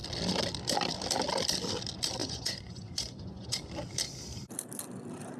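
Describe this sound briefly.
Two plastic Beyblade Burst Rise spinning tops whirring and scraping across a plastic stadium floor, clashing with sharp clicks and rattles.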